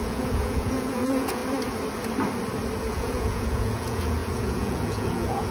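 Many honey bees buzzing around a frame of comb: a steady hum that swells briefly now and then.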